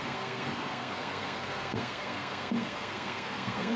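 Printed fabric being folded and smoothed by hand on a work table, with two brief soft thumps around the middle, over a steady room hiss.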